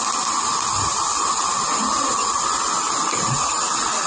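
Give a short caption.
Steady hiss of dental suction running, with a few faint clicks.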